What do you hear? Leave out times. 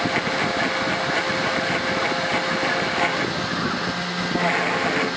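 A 3040T desktop CNC router's spindle running at about 10,000 rpm, with a 90° engraving bit cutting a vector pattern into an aluminium panel.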